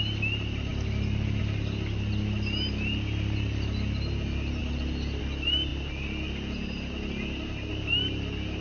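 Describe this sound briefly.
Outdoor wildlife chorus.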